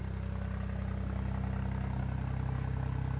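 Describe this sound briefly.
Force OX25 tractor's diesel engine running steadily, driving a 20 kW PTO alternator that powers the farm's electric water pump.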